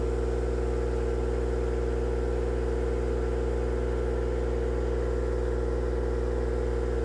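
Miller 325 engine-driven welder's engine running at a steady speed, a constant hum that does not change.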